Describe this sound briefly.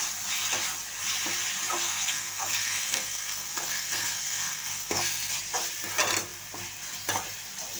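A metal spoon clinking and scraping against a steel bowl in quick, irregular clicks as mashed boiled potatoes are mixed with salt and turmeric. After a short break, sliced onions and green chillies sizzle steadily as they fry in an aluminium kadai, stirred with a spatula.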